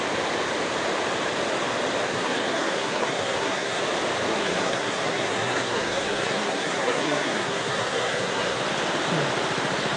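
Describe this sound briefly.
Floodwater rushing, a steady even noise that holds unchanged throughout.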